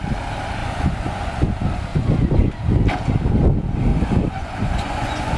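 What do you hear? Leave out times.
Chetra T-20 crawler bulldozer's diesel engine running steadily under load as it pushes soil, with a few short high squeaks from the machine.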